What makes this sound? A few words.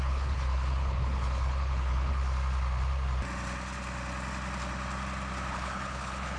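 tractor engine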